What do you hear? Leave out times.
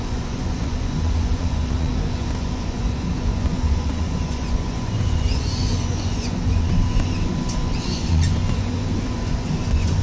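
Falcon nestlings giving brief, high-pitched squeaky begging calls a few times while being fed, over a steady low rumble of city traffic and wind.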